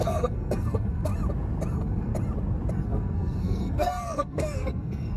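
A man coughing and clearing his throat in two fits, one at the start and one about three and a half seconds in, after water went down the wrong pipe. Steady car road noise runs underneath.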